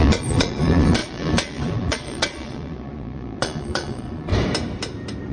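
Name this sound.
metal clanking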